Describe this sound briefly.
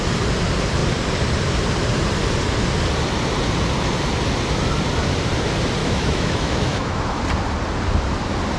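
Steady rushing of river rapids and a small waterfall.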